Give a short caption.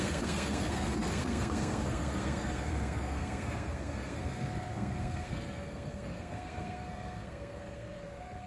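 Level-crossing warning bell ringing in a steady alternating two-tone ding-dong.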